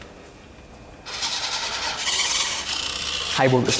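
Servo motors in a homemade humanoid robot's arm driving it up into a handshake position: a rough, rasping mechanical whir that starts about a second in and lasts about two seconds.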